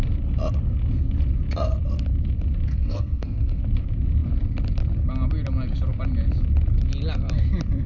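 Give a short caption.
Car rolling slowly over a bumpy dirt track, a steady low rumble of engine and tyres with occasional knocks from the bumps, and voices now and then over it.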